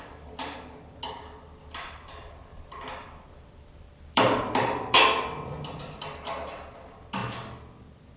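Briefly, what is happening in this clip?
Ratcheting torque wrench tightening steel suspension bolts on a car's front upper control arm: irregular bursts of sharp metal clicks and clinks.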